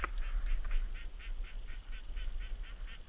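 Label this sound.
duck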